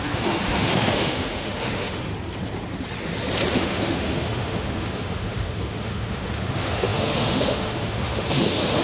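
Small waves washing in and splashing against rocks on a breakwater, with wind buffeting the microphone. The wash swells louder about half a second in and again near the end.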